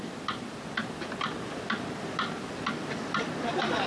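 Metronome clicking steadily at about two beats a second, with a few fainter ticks in between, heard over cassette tape hiss.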